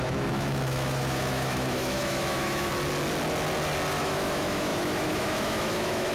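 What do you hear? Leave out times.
A pack of racing go-kart engines running flat out on a dirt oval, several at once.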